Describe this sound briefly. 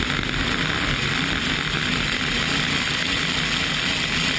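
Vintage unlimited hydroplane's engine running hard at speed, heard from the cockpit over heavy rushing wind and water spray. The engine note holds steady.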